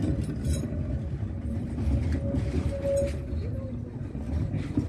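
Articulated tram rolling slowly past at close range, its running gear giving a steady low rumble, with a steady whine that is strongest about three seconds in.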